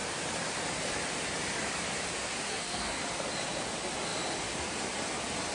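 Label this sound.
waterfall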